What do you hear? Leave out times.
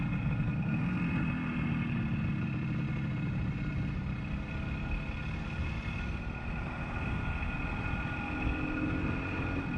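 1976 Suzuki GT185's two-stroke twin engine running while the motorcycle is ridden, its note rising and falling a few times with the throttle.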